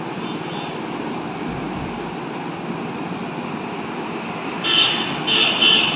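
Dense-forest ambience: a steady rushing background noise, with two loud, high-pitched calls about five and six seconds in, and a faint one near the start.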